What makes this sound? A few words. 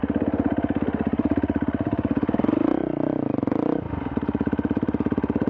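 motorcycle engine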